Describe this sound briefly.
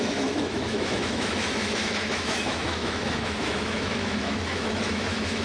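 Loaded coal hopper cars rolling past in a steady rumble, with the clickety-clack of wheels over rail joints.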